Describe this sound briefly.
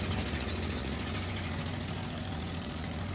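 Engine idling steadily, a low even drone with no revving.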